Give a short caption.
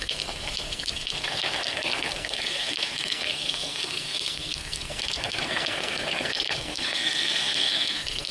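Underwater sound of a scuba diver's regulator.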